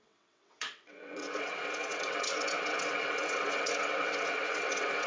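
Starwind SPM7169 planetary stand mixer switched on with a click of its speed knob about half a second in. The motor spins up and runs steadily with a whine while the whisk turns in the empty bowl, then it is switched off at the end and the pitch falls as it winds down.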